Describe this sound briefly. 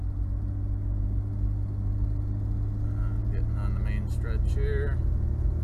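The 4.0 V6 and road noise of a 1991 Ford Explorer, heard from inside the cab as it accelerates on an automatic A4LD transmission.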